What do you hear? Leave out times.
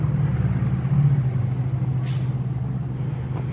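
A steady low machine hum.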